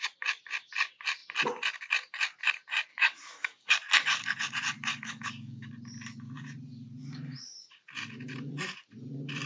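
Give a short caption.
Steel nib of an ink-free dip pen scratching into damp watercolour paint on cotton-free cellulose watercolour paper.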